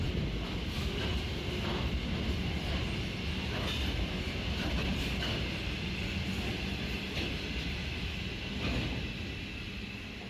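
Freight train's covered hopper wagons rolling past: a steady rumble with a faint high ringing, broken by sharp wheel clacks every second or two, dying away near the end as the last wagon goes by.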